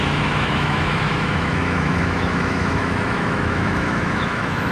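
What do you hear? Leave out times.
Steady motor-vehicle drone with road traffic noise.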